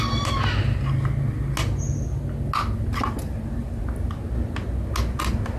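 Sharp separate clicks and taps of a flat-blade screwdriver working screws into the plastic hose-reel mount of an electric pressure washer, with a short squeal falling in pitch at the start. A low steady hum lies underneath.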